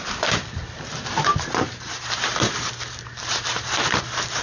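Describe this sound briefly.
Bubble wrap crinkling, with irregular sharp pops of bursting bubbles.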